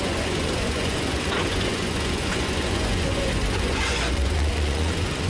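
Steady low rumble of a vehicle engine running, with a few light knocks and, about four seconds in, a short clatter as a suitcase is set onto a luggage trolley.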